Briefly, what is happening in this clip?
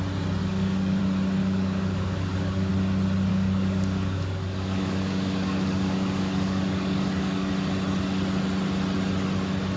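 Cabin drone of a Cessna 425 Conquest I's twin Pratt & Whitney PT6A turboprop engines and propellers in the climb. It is a steady, loud, low-pitched hum that holds level throughout.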